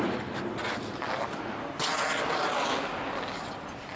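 Figure skate blades scraping across rink ice, with one loud scrape about two seconds in that lasts about a second.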